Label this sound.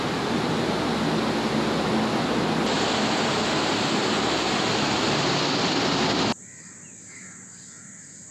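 ambient noise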